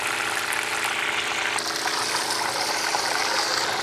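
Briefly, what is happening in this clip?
Potato-starch-coated chicken pieces (tatsuta-age) deep-frying in hot oil: a steady, dense sizzle and crackle over a faint low hum.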